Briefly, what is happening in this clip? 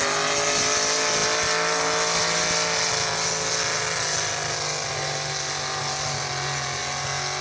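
Small-block V8 of a 4x4 pulling truck running hard at high revs under load as it drags a weight-transfer sled.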